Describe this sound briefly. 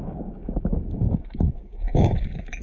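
Wind and water slopping against a kayak's hull at the surface.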